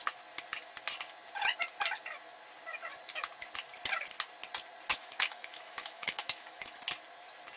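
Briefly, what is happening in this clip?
Glass jars and a metal spoon knocking and clinking in frequent small taps as chopped vegetable salad is packed into the jars by hand.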